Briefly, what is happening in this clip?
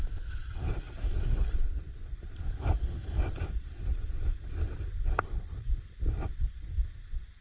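Skis scraping and carving over snow.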